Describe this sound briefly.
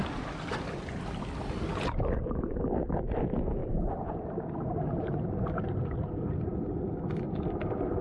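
Sea water surging and splashing over rocks right at the microphone.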